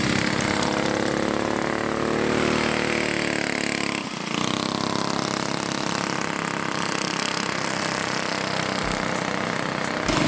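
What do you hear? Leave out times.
Small single-cylinder engines of a mini bike and an off-road go kart with a Predator 212 four-stroke revving up and down as they ride past, the pitch rising and falling; the sound changes abruptly several times.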